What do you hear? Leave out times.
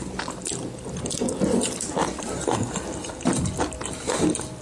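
People eating close to the microphone: irregular wet chewing, smacking and biting, from hand-eaten millet dhido with liver and gizzard curry and juicy watermelon.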